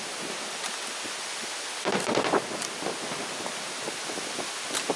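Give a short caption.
Fan-shaped firework batteries firing low over water.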